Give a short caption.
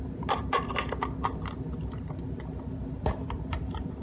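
Light, scattered clicks and taps of 3D-printed PLA plastic parts being handled and fitted together by hand.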